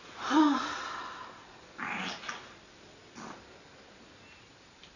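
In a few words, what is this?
voice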